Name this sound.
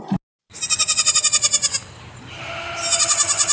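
goat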